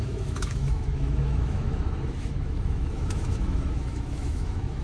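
Semi truck's diesel engine and drivetrain rumbling steadily at low speed, heard from inside the cab, with a couple of faint clicks.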